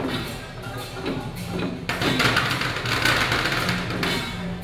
大仁街, Tamsui District - Traditional temple festivals
Traditional temple festivals, Firecrackers
Tamsui District, New Taipei City, Taiwan, 20 June 2015